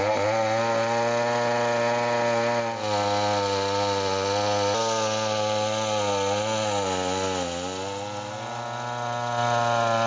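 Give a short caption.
Chainsaw running under load while ripping a wooden plank lengthwise, its engine pitch sagging briefly several times and recovering.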